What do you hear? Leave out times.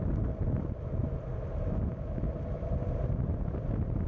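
Onewheel XR electric skateboard riding fast on asphalt: a steady tyre rumble and wind noise on the microphone, over a faint motor whine.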